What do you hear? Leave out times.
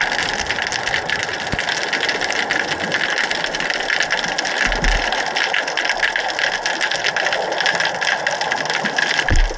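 Underwater sound picked up by a submerged camera.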